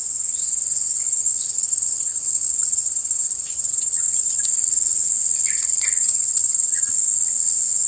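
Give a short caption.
Insects singing in a steady, unbroken high-pitched drone.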